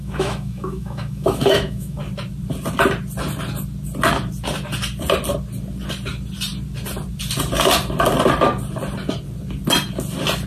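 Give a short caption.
Small toiletry items and containers rustling and clicking as they are handled and packed back into a fabric cosmetic pouch by hand, an irregular run of light knocks with a few sharper ones.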